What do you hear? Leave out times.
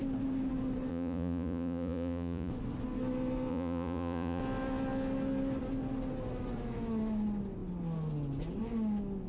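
Rally car engine heard from inside the cabin, held at high revs on a flat-out run.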